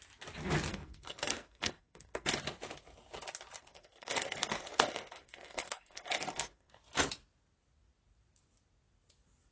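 Packaging crinkling and tearing as it is handled, in irregular rustling bursts that stop about seven and a half seconds in.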